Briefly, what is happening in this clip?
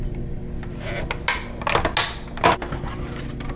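Hand-cranked Stampin' Cut & Emboss die-cutting machine being cranked, its rollers drawing the plate-and-die sandwich through with a series of sharp clicks and clacks.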